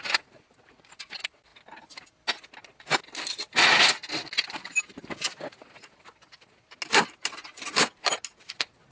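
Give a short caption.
Metal clinks and knocks of tools and bolts on an engine being stripped, in quick irregular clicks.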